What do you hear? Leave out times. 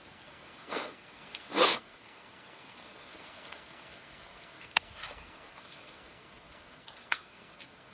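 Shallow muddy water splashing and sloshing as it is scooped with a plastic basket and hands.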